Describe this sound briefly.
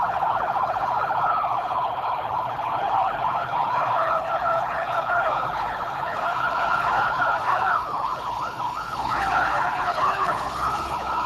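Several vehicle sirens sounding at once, overlapping fast warbling yelps and slower rising and falling wails.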